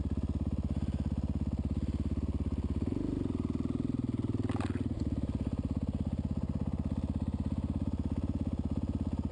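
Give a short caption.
Off-road motorcycle engine being ridden over rough ground.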